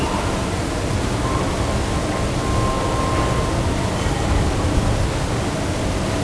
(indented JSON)
{
  "date": "2020-05-15 20:43:00",
  "description": "\"Evening with storm, dog and rain in the time of COVID19\" Soundscape\nChapter LXXVIî of Ascolto il tuo cuore, città. I listen to your heart, city\nFriday May 15th 2020. Fixed position on an internal terrace at San Salvario district Turin, sixty six days after (but day twelve of Phase II) emergency disposition due to the epidemic of COVID19.\nStart at 8:43 p.m. end at 9:20 p.m. duration of recording 36’53”",
  "latitude": "45.06",
  "longitude": "7.69",
  "altitude": "245",
  "timezone": "Europe/Rome"
}